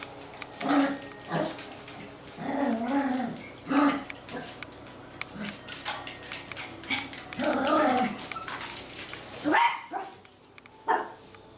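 Small dogs barking and yapping at play: scattered sharp barks, a couple of them drawn out, with the loudest bark near the end.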